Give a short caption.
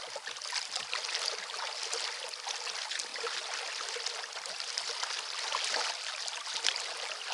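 Small waves lapping and splashing steadily against the hull of an Elie Sound 100 recreational kayak, heard close to the waterline.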